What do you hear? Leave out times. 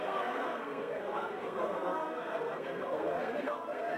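Crowd of many people talking at once in a packed room: a steady din of overlapping voices.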